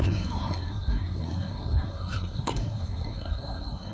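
A baseball landing in a leather glove with a sharp pop just after the start, and a fainter pop about two and a half seconds later, over a steady high hum.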